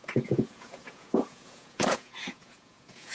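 Scattered light clicks, knocks and rustles of objects being handled and set down on a tabletop, with one sharper knock about two seconds in.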